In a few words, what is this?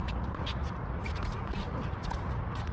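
tennis ball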